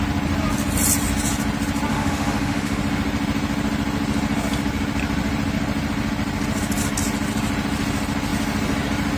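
Steady low mechanical hum from a running machine, with two faint scrapes of a pencil and drafting tools on paper, about a second in and again about seven seconds in.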